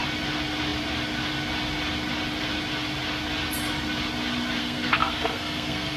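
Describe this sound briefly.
Loring 15k Falcon coffee roaster running mid-roast: a steady hum with a constant tone, the drum turning the beans.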